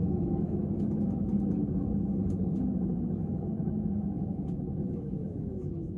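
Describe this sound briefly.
Electric tram running, heard from inside the car: a steady rumble of the wheels with the motors' hum.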